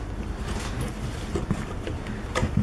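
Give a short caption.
Handling noise of rubber-jacketed cables and their connectors being moved around a mobile DVR recorder's sockets: rustling.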